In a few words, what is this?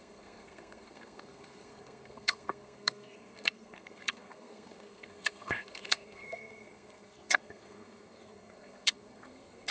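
mouth smacking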